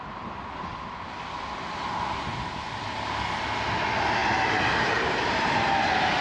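A train approaching and passing, its rushing noise growing steadily louder over the first few seconds and then holding, with a whine that slowly falls in pitch.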